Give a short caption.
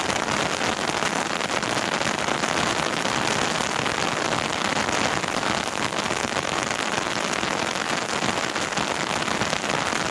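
Steady rain falling in conifer forest, with many separate drops ticking close to the microphone.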